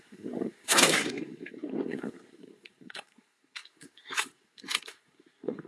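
A single rifle shot about half a second in, with a short echo after it, followed by scattered sharp clicks and rustling.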